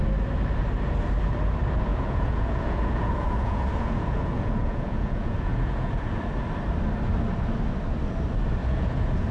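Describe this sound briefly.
Steady low rumble of a car driving through city street traffic.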